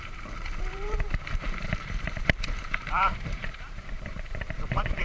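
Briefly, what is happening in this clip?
Rumble and rattling clatter of a Giant Trance X3 mountain bike rolling over a rough, rocky dirt trail, with wind buffeting a chest-mounted camera's microphone.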